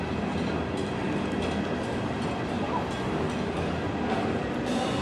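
Empty coal cars of a Norfolk Southern freight train rolling past close by: a steady rumble with faint wheel clicks over the rail joints.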